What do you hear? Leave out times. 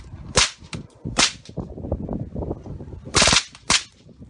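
Suppressed FN P90 firing.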